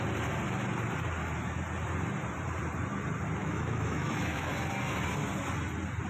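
Steady traffic noise from a jammed city road: cars and motorcycles idling and creeping forward in congestion, a continuous low rumble with no single event standing out.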